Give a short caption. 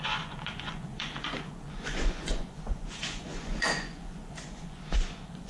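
Hard items clicking and knocking.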